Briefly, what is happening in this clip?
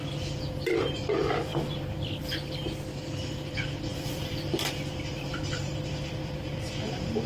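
Sharp metallic knocks and clinks against an aluminium cooking pot while bread dough is mixed in it by hand.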